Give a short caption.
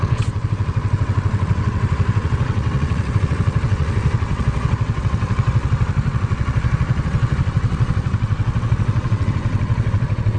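A 2011 Kawasaki Versys's 649 cc parallel-twin engine idling steadily through its stock exhaust.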